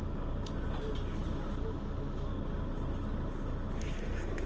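Mercedes-Benz Citaro Facelift city bus running steadily with an even, low engine hum, with a couple of light clicks about four seconds in.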